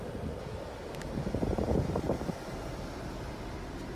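Steady low hum inside a 2015 Jeep Grand Cherokee's cabin. For about a second in the middle there is a cluster of irregular rustling and knocking noise from handling near the microphone.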